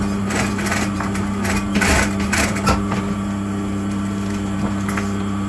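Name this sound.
sewing machine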